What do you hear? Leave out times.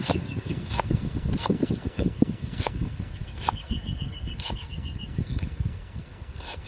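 Large knife slicing lemongrass stalks on a wooden chopping board.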